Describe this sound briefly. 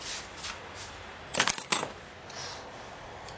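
Small hard objects clicking and clattering in irregular bursts as a barber's tools are handled on the counter.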